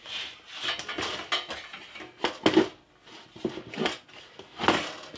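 Wooden router plate, with a router hanging beneath it, being handled and seated into the top of a plywood tabletop router fixture: a scatter of wooden knocks and clatters.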